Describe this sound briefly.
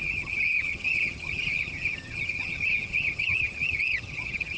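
Eurasian otters splashing and rolling in river water.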